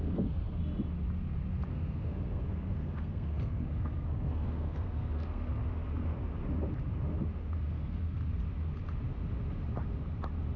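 Car driving on a wet road in the rain: a steady low rumble of engine and tyres, with scattered sharp ticks throughout.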